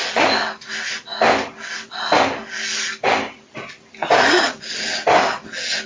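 A woman breathing hard in short, noisy breaths about once a second, reacting to the burning heat of an extremely hot chili chip.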